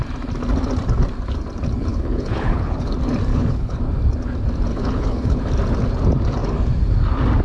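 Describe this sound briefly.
Mountain bike descending a dirt flow trail, heard close up: steady wind rush on the microphone and tyre noise, with the bike rattling and knocking sharply over bumps several times.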